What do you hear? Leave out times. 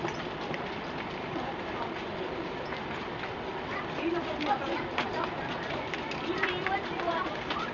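Outdoor street ambience: faint distant voices and a few bird chirps over a steady background noise, with no loud event.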